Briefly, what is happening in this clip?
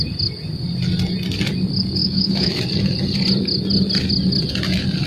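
Insects trilling in a high, pulsing chorus that keeps going throughout.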